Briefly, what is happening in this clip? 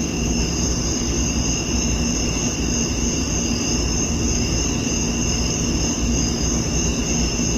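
Night insects, cricket-like, trilling steadily in several high, fast-pulsing tones over a low, even hiss.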